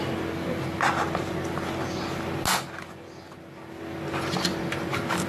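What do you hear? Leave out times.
Scattered clicks and clatter of plastic and metal as a hand handles miniature circuit breakers and a brass comb busbar in a plastic distribution box.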